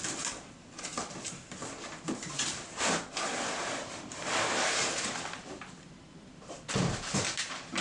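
Cardboard shipping box being opened and handled by hand: flaps scraping and rustling with scattered clicks, a longer rustle around the middle, and one sharp knock about seven seconds in.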